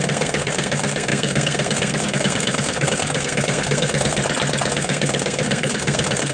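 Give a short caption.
Model flame-eater (vacuum) engine, built as a Lanz Bulldog tractor, running fast with a rapid, even clatter while it drives a belt-driven model Stuart oil field pump and generator.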